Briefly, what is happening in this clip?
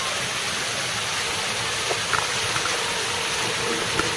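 Fountain water jets spraying and splashing back into the pool, a steady rushing hiss.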